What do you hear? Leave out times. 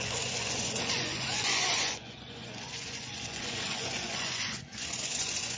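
Small electric drive motors and gearboxes of a radio-controlled model bulldozer whining and whirring as it pushes soil and rocks with its blade, the pitch wavering with the load.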